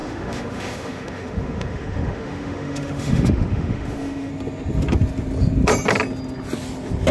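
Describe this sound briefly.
A motor vehicle running as a steady low rumble.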